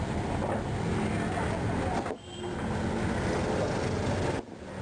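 Road traffic noise from a busy street, with faint voices in the background. The sound dips briefly twice, about two and a half seconds in and again just before five seconds.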